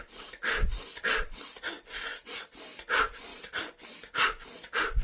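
A man doing forceful rapid breathing, in through the nose and out through the mouth, about three sharp breath sounds a second, with his nose a little stuffed up. A couple of the breaths land with a low thump.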